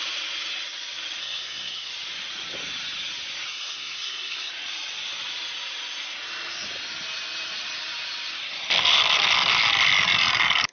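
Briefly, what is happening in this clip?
Angle grinder with a flap disc grinding down welds on a steel frame, running loud and steady in several stretches that change abruptly.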